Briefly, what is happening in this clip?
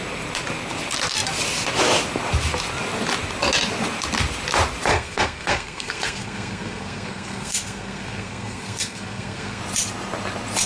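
Sharp clicks and taps from handwork on a thick silk cord: a quick run of clicks.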